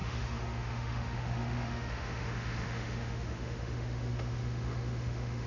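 Ford F-150 pickup truck's engine idling, a steady low hum.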